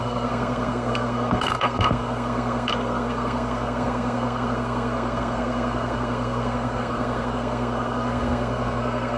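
Steady low hum and hiss of room noise, with a short cluster of clicks and taps about one and a half seconds in and one more click a second later, as pens are handled on a wooden desk.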